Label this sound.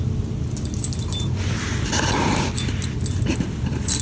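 dog collar tags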